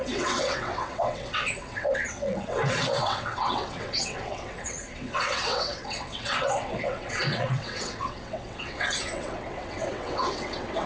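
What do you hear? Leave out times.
Recorded water sounds played back over small Creative loudspeakers as part of a composed piece: irregular splashing and dripping with no steady tone.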